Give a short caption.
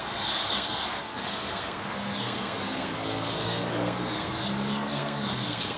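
Outdoor ambience of many small birds chirping.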